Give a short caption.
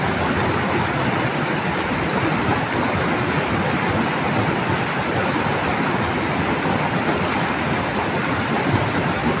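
Fast river water rushing over rocks and rapids.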